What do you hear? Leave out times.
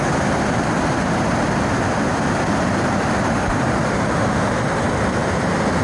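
Steady rushing of a waterfall, falling water spilling over rock ledges into a pool, an even wash of sound that does not let up.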